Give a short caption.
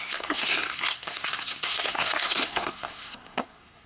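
Close-up handling sounds of a portable door lock being unboxed: a cardboard box opened and tapped, a fabric drawstring pouch rustling, and sharp metallic clinks of the lock's steel plate and chain. The clicks and rustles come in quick irregular bursts.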